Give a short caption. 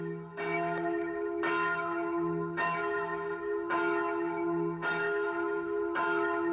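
Church tower bells in full peal, ringing for morning prayer.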